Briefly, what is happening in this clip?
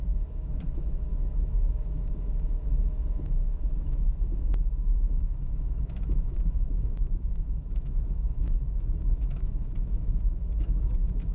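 Off-road vehicle driving slowly over rough ground, heard from on board: a steady low engine and drivetrain rumble with a faint whine.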